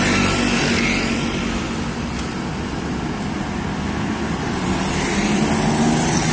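Road traffic passing: a steady hum of motorcycle and vehicle engines and tyres, with an engine note rising a little in the second half.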